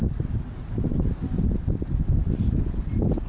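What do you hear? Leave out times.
Wind buffeting the microphone.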